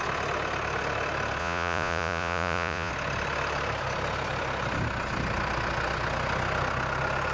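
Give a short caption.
Farm tractor engine running steadily while powering the hydraulic log-loading crane on a forestry trailer.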